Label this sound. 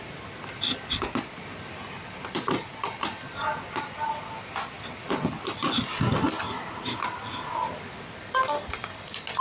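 mobile phone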